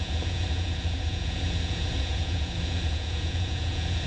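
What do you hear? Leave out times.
Piper Warrior's four-cylinder Lycoming engine and propeller running steadily in flight, a loud, even low drone heard inside the cockpit.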